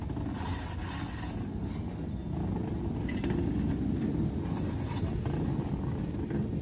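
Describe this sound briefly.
Loaded lumber flatcars rolling on curved track, steel wheels rumbling steadily with high flange squeals that come and go as the wheels grind through the curve.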